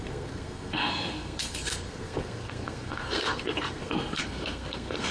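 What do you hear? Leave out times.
Close-miked biting and chewing of a boiled shrimp dipped in seafood boil sauce, with wet mouth smacks.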